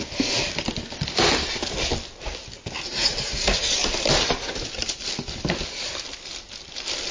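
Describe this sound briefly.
Cardboard shipping box being opened by hand: packing tape tearing and flaps pulled back in a run of sharp snaps and rustling cardboard.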